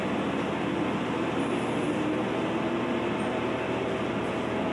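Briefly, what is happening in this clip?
Kanto Railway KiHa 2200-series diesel railcar heard from inside the passenger cabin, running under power.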